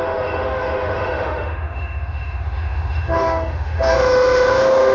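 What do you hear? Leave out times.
BNSF GE ES44AC diesel locomotive sounding its horn, a chord of several tones, for a grade crossing.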